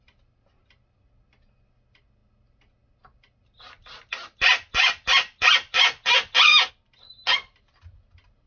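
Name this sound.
cordless drill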